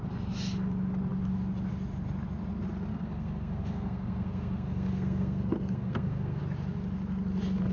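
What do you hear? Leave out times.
Subaru WRX's turbocharged flat-four idling with a steady low drone.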